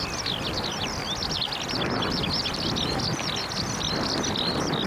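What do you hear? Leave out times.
Songbirds chirping continuously in quick, high, mostly falling notes over a faint background hiss.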